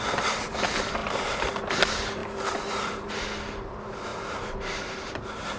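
Footsteps in sandals crunching on dry grass and dirt, about two steps a second, over a faint steady hum.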